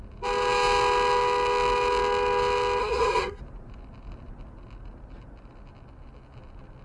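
A car horn held in one long honk of about three seconds, two notes sounding together, over a steady low road rumble from a moving car. The road noise cuts off suddenly near the end.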